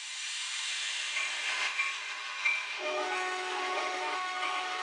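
MBTA commuter rail diesel locomotive passing with a loud hiss of engine and wheels. About three seconds in its air horn starts a steady multi-note chord, over the regular dinging of a grade-crossing bell.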